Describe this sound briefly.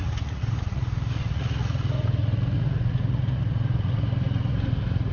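Motorcycle engine of a Philippine tricycle (motorcycle with sidecar) running steadily while riding, heard from inside the sidecar.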